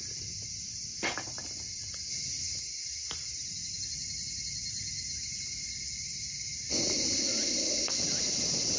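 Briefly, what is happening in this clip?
Summer forest ambience.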